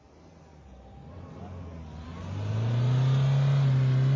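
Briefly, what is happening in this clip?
Mahindra Thar 4x4's engine revving hard as the vehicle struggles out of deep, boggy mud.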